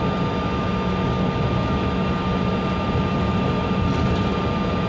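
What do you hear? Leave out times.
Airliner's engines running steadily, heard from inside the cabin as the plane taxis on the ground: a constant hum and whine that holds one pitch throughout.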